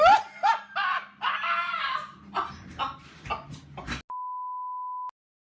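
Voices laughing and shrieking in loud bursts, then a steady beep at one pitch lasting about a second.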